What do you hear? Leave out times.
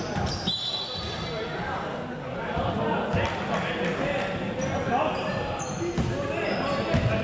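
Basketball game in a large gym hall: the ball bouncing on the wooden court amid players' voices calling out, with the echo of the big hall.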